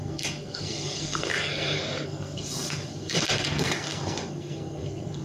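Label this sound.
vacuum cleaner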